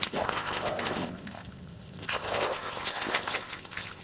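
A hooked fish splashing and thrashing at the water surface beside a boat as it is played toward the landing net, in a string of short, sudden splashes, most of them in the second half.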